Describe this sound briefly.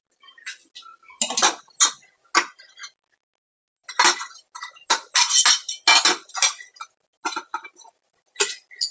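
Welded square-tube steel frames handled on a steel workbench.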